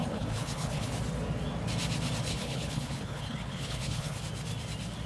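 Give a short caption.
Hands rubbing and stripping bundles of freshly cut rice stalks: a steady, dense dry rustling and scraping as the stalks and panicles rub together on a wooden board, threshing the grains loose by hand.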